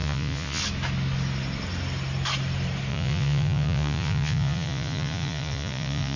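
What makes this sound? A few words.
mechanical hum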